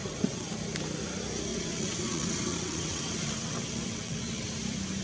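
Steady outdoor background noise: an even low hum like a running motor, under a high steady hiss, with a faint click about half a second in.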